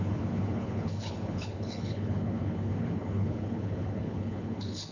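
A metal spatula scraping and tapping against the wok as stir-fried chicken is served out onto a plate: three short scrapes about a second in and another near the end, over a steady low kitchen hum.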